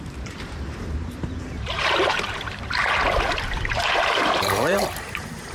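Feet in sandals wading through shallow, pebbly creek water, splashing in three bursts about a second apart.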